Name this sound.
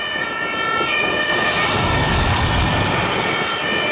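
fire engine siren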